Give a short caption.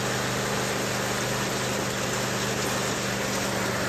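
Cub Cadet RZT zero-turn riding mower's engine running steadily at an even speed while the mower drives across the lawn.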